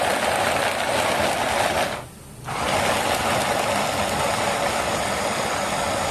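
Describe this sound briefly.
Electric mini food chopper mincing garlic cloves, its motor and spinning blades whirring loudly in pulses.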